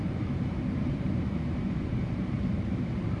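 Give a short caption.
Steady in-flight cabin noise of a Boeing 787-8 airliner on approach: engine and airflow rumble, heaviest in the low end, with a faint high steady tone above it.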